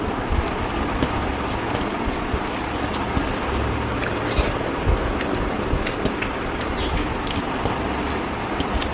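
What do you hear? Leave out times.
Fingers mixing rice and fish curry on a metal plate, with scattered small clicks against the plate and soft eating sounds.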